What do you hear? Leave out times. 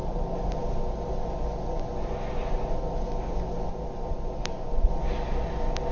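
A watercolour brush making a few short, faint scratchy strokes on paper while dark grass blades are painted in, over a steady low electrical hum.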